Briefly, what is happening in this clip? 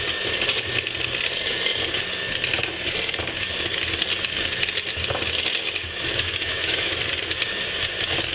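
Handheld electric mixer running steadily, its twin beaters whisking thick chocolate cake batter in a glass bowl.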